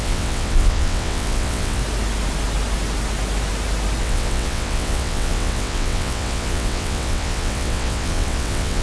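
Steady, even hiss over a low hum, with a brief low thump about half a second in.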